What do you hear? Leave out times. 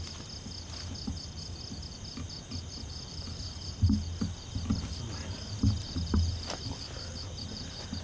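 A steady chorus of night insects, with a fast pulsing trill over continuous high-pitched tones. Irregular low thumps and knocks sound through it.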